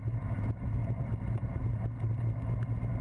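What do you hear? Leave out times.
Steady, loud, muffled rumble of a bicycle riding over wet pavement, picked up through a handlebar-mounted action camera, with motor traffic running alongside.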